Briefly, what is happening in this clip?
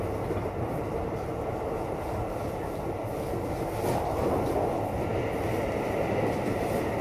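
Keisei electric train running at speed, heard from inside the car: the traction motors growl with a steady tone over the rumble and clatter of the wheels on the rails.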